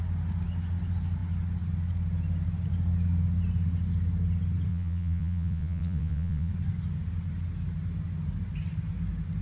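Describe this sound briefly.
A steady low hum that holds at one pitch, with nothing else standing out above it.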